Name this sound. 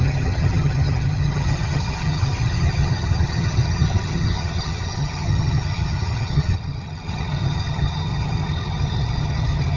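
diesel exhaust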